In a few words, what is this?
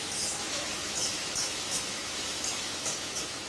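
frying vegetables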